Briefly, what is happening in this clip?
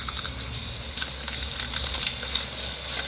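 Dog eating crunchy puffed snacks from a plastic snack bag: irregular crisp crunches and crackles, some in quick clusters.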